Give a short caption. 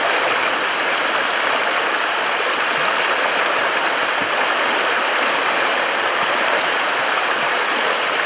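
Shallow river water rushing steadily over a riffle.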